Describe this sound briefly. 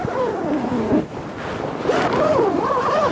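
Animal howls with a wavering, sliding pitch, heard in two bouts, over a background of wind-like noise.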